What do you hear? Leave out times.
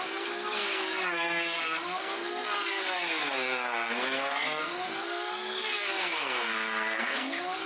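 Handheld electric planer shaving a wooden door.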